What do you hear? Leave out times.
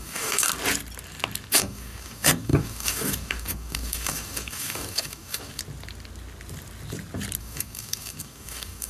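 Hands squeezing and kneading white glossy slime full of crumbled pink makeup and glitter in a glass bowl: irregular wet squelches with crackles and clicks.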